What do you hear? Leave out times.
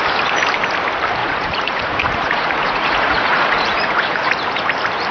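Small pond fountain spraying and splashing steadily into the pond water.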